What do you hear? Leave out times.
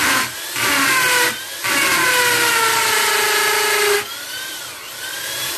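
Hand-held electric drill boring into a wall in three runs.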